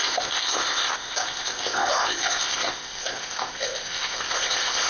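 Sliced onions sizzling in hot oil in a steel pot, stirred with a perforated steel spoon that clinks and scrapes against the pot at irregular intervals.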